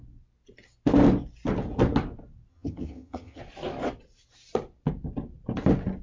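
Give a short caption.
Cardboard game boxes, lids and boards being handled and set down on a table: an irregular run of thunks, knocks and rustles.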